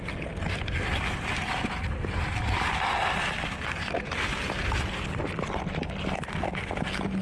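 A pit bull chewing a cow ear: a run of sharp cracks and crackles as it bites down, with a louder stretch of crunching about two and a half seconds in, over a steady low rumble.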